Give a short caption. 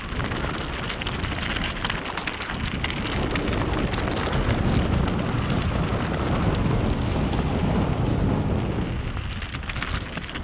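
Mountain bike descending fast on a dirt trail: wind buffeting the onboard microphone over the rumble of tyres on the ground and the rattle of the bike over bumps.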